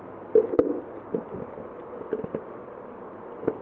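Round plastic snack containers being handled, with knocks and clicks of plastic lids and tubs. A cluster of knocks comes about half a second in, including one sharp click, followed by a few lighter taps.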